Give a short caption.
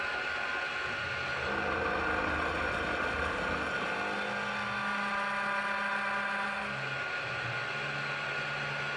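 Precision Matthews PM-727M CNC-converted milling machine cutting holes in 2-inch angle stock with an end mill under flood coolant: spindle and cutting noise with a steady whine.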